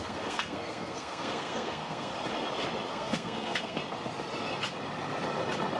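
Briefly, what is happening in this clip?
Container freight wagons rolling past close by, their wheels clattering over the rail joints in a loud, steady rush.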